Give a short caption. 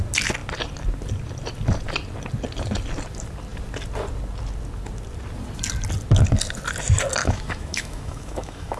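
Close-miked eating: chewing and biting into fried chicken and rice, with sharp, irregular crunching clicks and mouth sounds.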